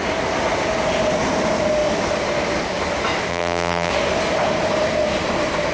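Two coupled Class 455 electric multiple units passing, running steadily over the rails with a steady whine and a few clicks of wheels over rail joints. The train clears by the end.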